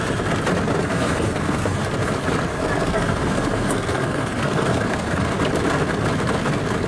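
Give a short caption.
Heavy rain falling on a vehicle's roof and windows, heard from inside the cab: a steady, dense patter.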